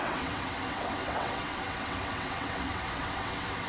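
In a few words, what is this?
mallet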